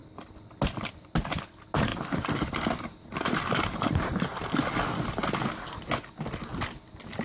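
Hard plastic toy puppy being handled and moved about, giving a few sharp knocks followed by irregular clacking and rustling.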